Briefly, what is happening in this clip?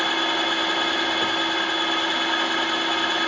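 Milling machine spindle running at high speed as a center drill cuts into a small metal rod: a steady whine with several held tones.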